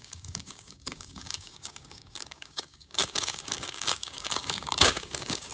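A 1991-92 Score hockey card pack being torn open by hand, its wrapper crinkling and tearing. Quiet handling at first, getting louder from about three seconds in as the wrapper is ripped apart.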